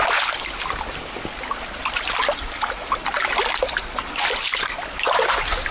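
Water splashing and sloshing in a shallow stream as a person wades and works in it, in irregular bursts several times.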